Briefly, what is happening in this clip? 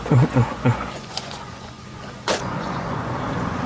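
Clicks and taps of small parts being handled and fitted into a radio-controlled crawler's chassis.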